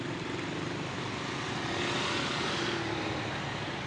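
Motorcycle engine running steadily while riding, with road and wind noise rushing past; it grows a little louder about two seconds in.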